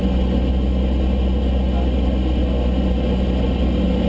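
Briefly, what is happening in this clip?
Single-engine light aircraft's piston engine and propeller droning steadily, heard from inside the cabin on final approach to landing.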